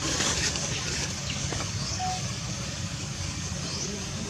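Outdoor background noise: a steady low rumble with a few short, high rising chirps, about two seconds in and again near the end.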